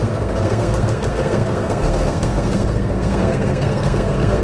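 Bench drill press running, its 5 mm bit boring a hole through a black plastic enclosure: a steady motor hum under the noise of the cut.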